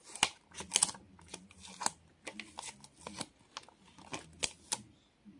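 A paper dust-absorber sticker being pressed onto a phone's glass screen and peeled off by hand, with irregular light clicks, taps and crinkles.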